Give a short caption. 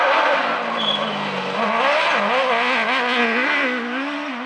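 Off-road rally buggy's engine revving hard and changing pitch as it races past.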